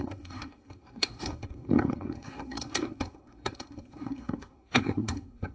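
Small plastic Minecraft eraser figures and their plastic chest case clicking and knocking as they are handled, with irregular taps and clatters.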